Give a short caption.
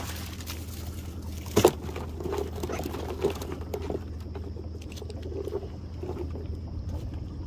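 Water splashing and trickling off a baited crab trotline as it is pulled along the side of a small boat.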